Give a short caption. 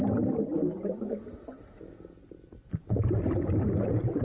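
A snorkeler's breathing through the snorkel, heard muffled from underwater.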